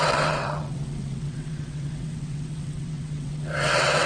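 A woman's slow, audible breath out, like a sigh, fading away about a second in; after a quiet pause another soft breath begins near the end. A faint steady low hum lies underneath.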